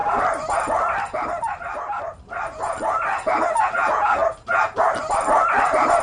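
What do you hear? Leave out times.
Many dogs barking over one another in a dense, continuous racket.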